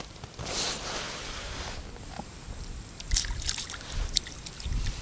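Water splashing and sloshing as a hooked crucian carp is brought up to the surface on a float rod, with a few sharp clicks and low bumps from handling in the second half.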